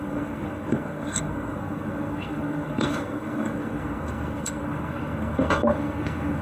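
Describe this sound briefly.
Small sharp clicks and taps of a motorcycle brake master cylinder's piston and rubber dust cover being handled and pressed into place: a few single taps.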